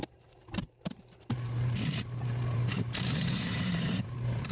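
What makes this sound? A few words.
wood lathe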